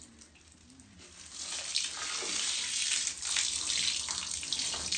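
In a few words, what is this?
pouring water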